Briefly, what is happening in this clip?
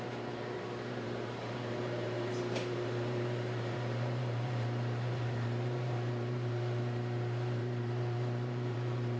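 Commercial drum coffee roaster running.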